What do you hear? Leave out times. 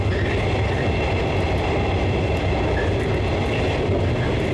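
JR West 115 series electric train running along the rails, heard from the front cab: a steady low hum and rumble of wheels on track.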